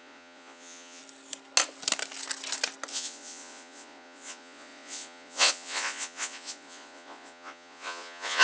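A small titanium scalpel slicing through sheets of paper, with crisp paper ticks and rustles in three short bursts. The sound is quiet, over a faint steady hum.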